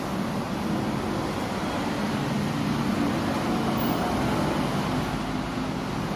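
Steady rumble of road traffic, even and unbroken, with no single sharp event standing out.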